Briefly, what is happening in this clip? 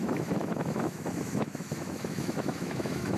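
Heavy wind buffeting on the microphone over the rush of water and the running Suzuki DF140 four-stroke outboard as a rigid inflatable boat runs at speed through choppy sea.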